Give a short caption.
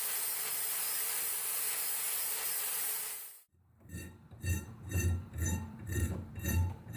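Angle grinder spinning up and grinding the steel of a saw-blade knife blank clamped in a vise: a loud, steady grinding hiss over the motor's whine.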